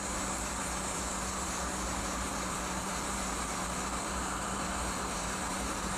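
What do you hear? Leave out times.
Hot-air rework station blowing over a MacBook logic board to desolder a CD3215 USB-C controller chip: a steady airy hiss over a constant low hum.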